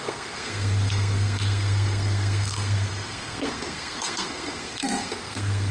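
Spoon and utensils clinking against dishes and a noodle pot: about eight light, separate clicks at uneven intervals. A low hum comes and goes beneath them.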